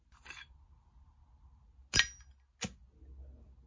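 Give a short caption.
Sharp metallic clicks and clinks as a folding pocket knife and a brass flip-top lighter are handled.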